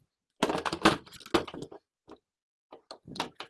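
Clattering and knocking of a Husqvarna 142 chainsaw's handle against the saw's plastic housing as it is fitted on, in two flurries of short sharp clicks, about half a second in and again near the end.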